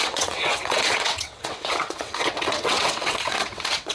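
Irregular crunching and crinkling: a dense run of short, uneven crackles.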